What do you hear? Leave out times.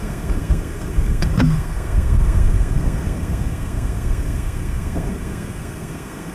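Wind buffeting the camera microphone, a low gusty rumble that swells and fades.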